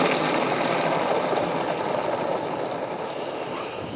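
Water running from a garden tap into a plastic can that holds a squirt of dishwashing liquid, a steady rush that slowly gets quieter as the can fills and foams over.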